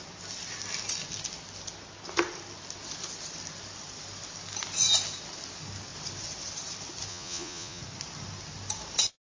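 Steel spoon clinking against the hot tawa a few times as oil is spread over a stuffed paratha, over a faint steady sizzle-like hiss.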